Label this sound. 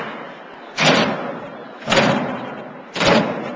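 bucket drums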